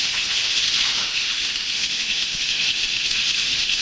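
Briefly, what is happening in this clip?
Water running steadily from a tap into a bathtub as it fills.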